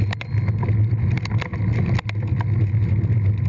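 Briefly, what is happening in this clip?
Steady wind and riding rumble on the microphone of a camera carried on a mountain bike in motion, with scattered small clicks and rattles.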